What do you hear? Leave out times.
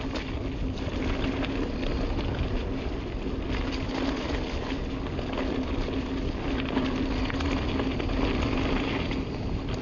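Mountain bike ridden along a singletrack trail: wind buffeting the microphone, tyres rolling over dirt and roots, and frequent knocks and rattles from the bike, over a steady low hum.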